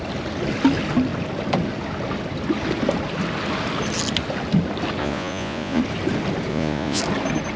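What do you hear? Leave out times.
Water lapping and slapping against the hull of a small boat, with wind on the microphone and a faint steady hum throughout. Scattered light knocks come through now and then.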